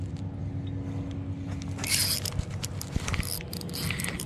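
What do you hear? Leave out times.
Electric trolling motor humming steadily.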